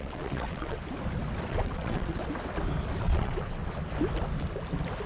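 Wind buffeting the microphone in a steady low rumble, over the rush of moving water around a canoe.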